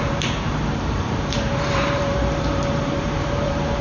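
Yale NTA0305B forklift driving and turning: a faint steady whine over a low hum, with two sharp clicks about a second apart near the start.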